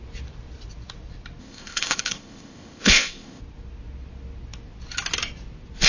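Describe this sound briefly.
Copper pipe and brass plumbing fittings being handled and fitted together.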